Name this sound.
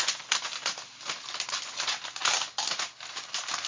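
wrapping paper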